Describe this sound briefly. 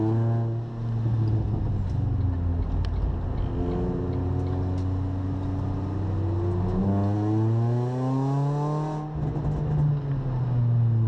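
Race car engine heard from inside the cockpit, revving up slowly under full load.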